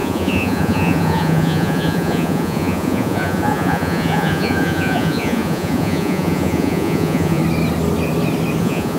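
Birds calling with many short repeated chirps and a few gliding whistled notes, over a steady low hum.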